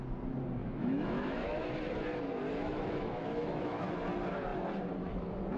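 Ford Mustang drift car's engine revving hard mid-drift, the revs climbing sharply about a second in and then swinging up and down as the throttle is worked, with tyres squealing.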